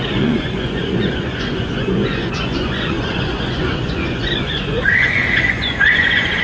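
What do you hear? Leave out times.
Tropical forest ambience with many birds calling.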